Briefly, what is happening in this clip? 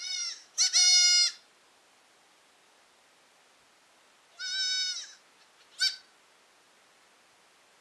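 Goat kid bleating in high-pitched calls.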